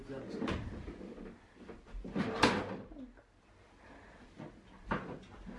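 Knocks, scrapes and creaks of wooden bedroom furniture being handled, with a louder scrape or creak a little over two seconds in and sharp knocks near the end.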